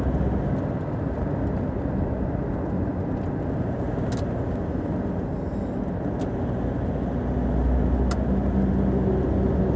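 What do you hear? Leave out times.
Maruti Suzuki car driving on a highway, heard from inside the cabin: a steady low engine hum over tyre and road noise.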